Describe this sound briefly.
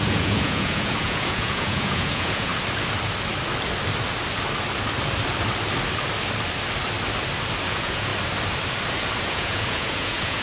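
Heavy rain pouring steadily during a thunderstorm, with thunder rumbling low underneath.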